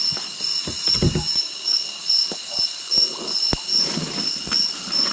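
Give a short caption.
Night insects, crickets, chirping in a steady pulsing trill, with scattered knocks and rustling from a fishing net being hauled in and handled by hand.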